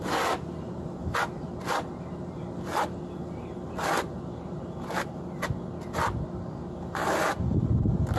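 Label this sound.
trowel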